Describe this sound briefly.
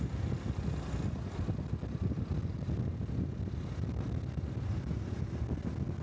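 Honda Cub 125 motorcycle's air-cooled single-cylinder engine and exhaust running steadily while riding, mixed with wind rumbling on the microphone.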